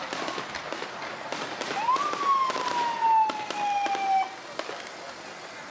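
Aerial fireworks popping and crackling in a string of sharp reports. About one and a half seconds in, a loud whistle-like tone rises quickly, then slides slowly down in pitch for about two and a half seconds before cutting off.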